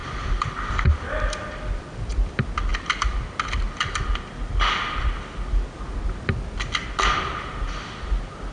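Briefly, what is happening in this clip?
Irregular sharp clicks and taps of airsoft guns firing and BBs hitting hard surfaces.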